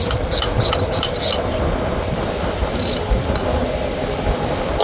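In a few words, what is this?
ratchet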